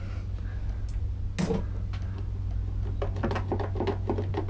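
Plastic air filter box being worked off a petrol lawnmower engine by hand: one sharp plastic click about one and a half seconds in, then a run of small clicks and rattles near the end.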